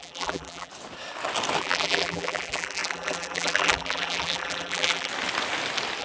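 Heavy plastic tarpaulin rustling and crackling as it is dragged and gathered off a vehicle, growing louder about one and a half seconds in.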